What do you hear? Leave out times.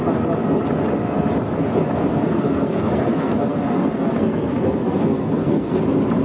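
Works rail drezine running along the track: a steady engine drone and rumble of the wheels on the rails.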